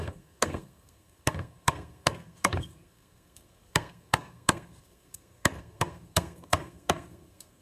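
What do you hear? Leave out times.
Cleaver chopping raw beef on a thick round wooden chopping block.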